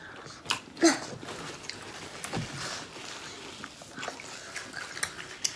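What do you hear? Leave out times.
Close-miked chewing and wet lip-smacking, with scattered soft clicks, from mouthfuls of corned beef sandwich and pickle.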